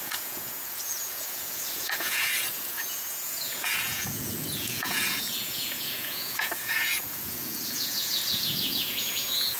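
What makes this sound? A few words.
knife chopping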